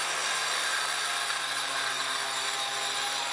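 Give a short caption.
Angle grinder with a masonry cutting disc cutting through a fire brick.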